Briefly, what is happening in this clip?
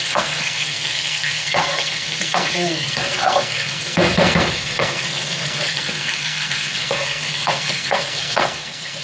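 Fried rice sizzling in a frying pan as it is stirred to mix in the ingredients.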